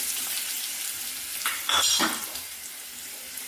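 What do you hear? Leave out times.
Chopped onions hitting hot oil in a steel pan start to sizzle, a loud hiss that sets in suddenly and slowly dies down.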